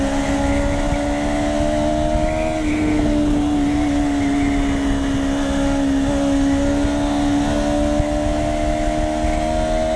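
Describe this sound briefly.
Sport motorcycle engine running at steady high revs while riding, the pitch creeping slowly upward.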